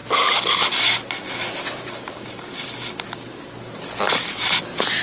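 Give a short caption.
Handling noise from hands, clothing and the recording device.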